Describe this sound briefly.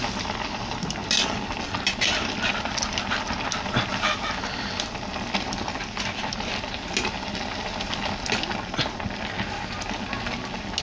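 Green beans cooking in a steel kadai over a wood fire with a steady sizzle.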